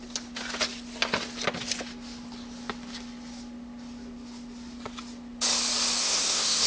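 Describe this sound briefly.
Airbrush spraying paint in bursts of hiss: three short ones.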